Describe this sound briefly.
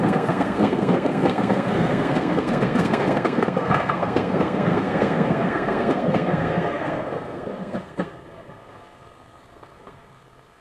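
A steam-hauled train led by LSWR O2 class tank engine No. 24 Calbourne approaches and passes close by with its vintage carriages. The sound builds to a loud rush of wheels on rail, with clicks over the rail joints.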